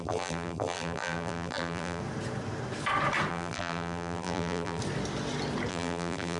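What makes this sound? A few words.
spoon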